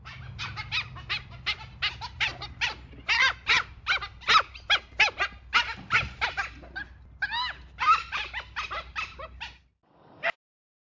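Dholes (Asiatic wild dogs) calling: a fast series of short, high-pitched squeaking calls, about three a second, which stop shortly before the end, followed by one last call.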